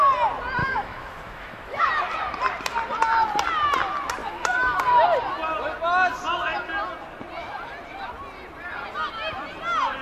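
Young footballers and spectators shouting and calling out across the pitch as a goal is scored, busiest in the first half. A few sharp knocks come in the middle.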